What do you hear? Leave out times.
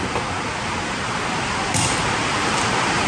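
Steady hiss of rain.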